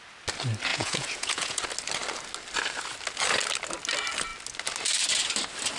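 Packaging crinkling and rustling as it is handled, starting about half a second in and going on in uneven crackly bursts.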